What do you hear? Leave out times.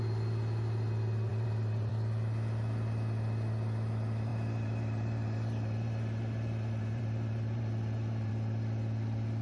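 Ford tractor engine running at a steady, constant speed with a deep, even drone, fitted with tracks and working a rotary tiller through flooded paddy mud.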